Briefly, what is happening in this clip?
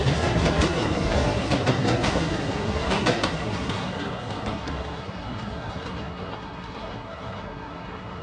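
R160 subway train pulling out and accelerating.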